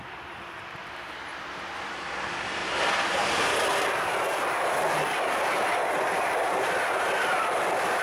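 ICE 3 high-speed train approaching and passing at speed: a rushing noise that grows steadily, jumps loud about two and a half seconds in as the front of the train reaches the camera, then holds steady as the coaches go by.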